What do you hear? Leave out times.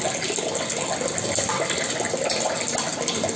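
Water dripping and trickling into water: a dense, steady run of many small drops and splashes with no pauses.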